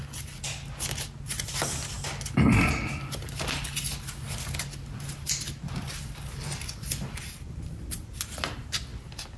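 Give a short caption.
A sheet of paper being folded by hand on a tabletop: rustling and sliding, with quick scraping strokes as the folds are creased down.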